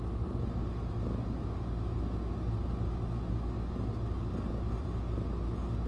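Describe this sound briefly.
Mother cat purring steadily while nursing her kittens, close to the microphone: a continuous low rumble.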